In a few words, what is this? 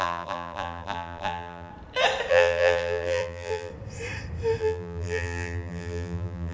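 laughter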